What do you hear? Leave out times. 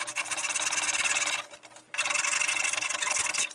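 Rasping, rubbing strokes of an abrasive or scraper worked by hand over wood.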